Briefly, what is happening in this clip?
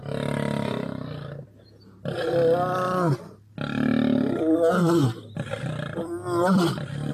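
Male lions roaring.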